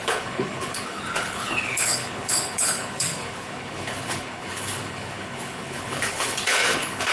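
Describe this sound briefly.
Metal chopsticks clicking and clinking against a glass bowl, in scattered short taps.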